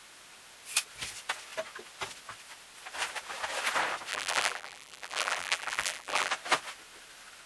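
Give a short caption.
Hands working masking tape and a thin wood-veneer sheet on a wooden tabletop.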